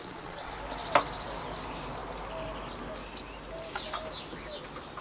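Small birds chirping faintly, with a quick high trill early on and several short high notes that fall in pitch. A single light tap about a second in.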